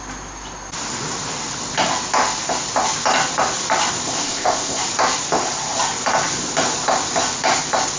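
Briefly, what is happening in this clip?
Chopped onion frying gently in olive oil in a non-stick frying pan, sizzling, while a wooden spatula stirs it with repeated light knocks and scrapes against the pan.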